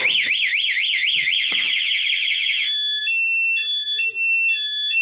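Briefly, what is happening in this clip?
A thump as the motorcycle is struck.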